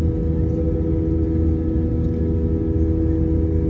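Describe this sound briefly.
Airliner engines at takeoff power, heard inside the cabin: a loud, steady rumble with a constant hum over it, through the takeoff roll and into the climb.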